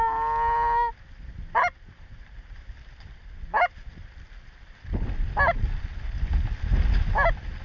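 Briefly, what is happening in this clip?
Geese honking: many short honks.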